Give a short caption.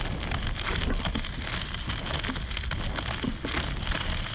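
Large 150 mm inflatable off-road inline skate wheels rolling fast over loose gravel: a steady, dense crunch and crackle of small stones under the wheels.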